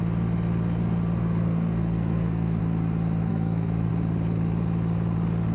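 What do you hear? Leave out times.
Farm tractor engine running at a steady working speed while pulling a hay mower through standing grass: a constant, unchanging engine note.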